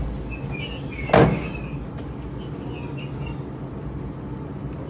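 High-pitched chirping and trilling calls against a steady background hiss, with a single loud knock about one and a half seconds in.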